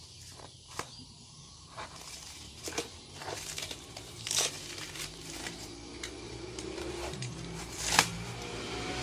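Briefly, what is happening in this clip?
Plastic wrapping on a cardboard box crinkling and being cut with a box cutter, with scattered sharp clicks and rustles.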